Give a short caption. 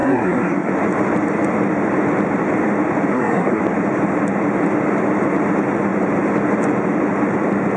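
Steady cabin noise of an Airbus A319 in flight on approach to landing.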